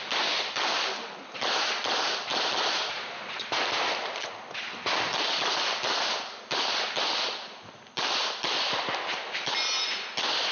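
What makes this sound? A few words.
pistol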